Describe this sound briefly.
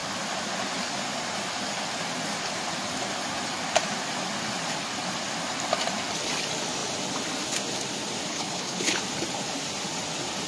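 Shallow stream running over rocks, a steady rush of water, with occasional sharp knocks and splashes from stones being handled in the water.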